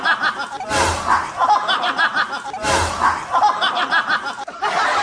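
Laughter and voices, made of a short laughing burst that repeats almost identically every two seconds. About four and a half seconds in it changes to a different, steadier stretch of laughter.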